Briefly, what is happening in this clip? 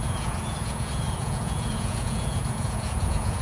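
Steady high-pitched drone of insects over a low rumble.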